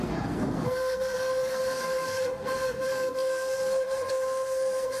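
Narrow-gauge steam locomotive's whistle blowing one long, steady blast of about four and a half seconds, starting about half a second in.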